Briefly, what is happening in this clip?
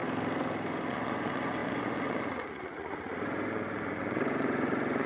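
Kazuma ATV engine running steadily as the quad putts along at low speed.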